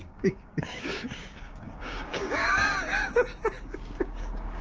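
Small clicks and taps of a screwdriver working at a small plastic switch, then a wheezing, whining vocal sound lasting about a second in the middle.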